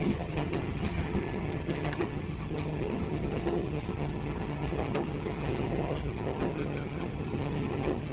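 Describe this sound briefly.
A passenger train running on metre-gauge track, heard from on board: a steady low rumble with irregular clicks of the wheels over rail joints.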